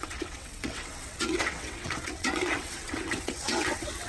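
Light clatter and scattered sharp clicks, with faint voices in the background.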